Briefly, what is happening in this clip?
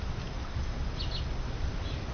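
Outdoor garden ambience: birds chirping on and off over a steady background hiss and rumble.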